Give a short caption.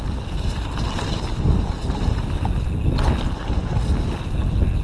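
Mountain bike ridden over dirt singletrack, heard from a handlebar-mounted camera: tyres rolling on mud and roots, the bike rattling with frequent sharp knocks, and wind rushing over the microphone.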